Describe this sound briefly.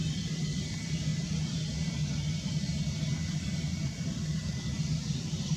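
Airbus A320-family airliner's turbofan engines running at low thrust as it taxis: a steady low rumble with a faint high whine.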